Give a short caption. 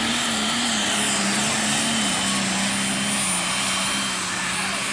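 Multi-turbo super stock diesel pulling tractor running flat out under load on the sled, with a wavering engine note that slowly sinks and a high steady turbocharger whine on top.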